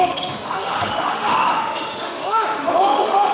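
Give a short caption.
Basketball game court sound in a gym hall: a ball bouncing on the hardwood floor with repeated sharp knocks, and indistinct voices of players and spectators echoing in the hall.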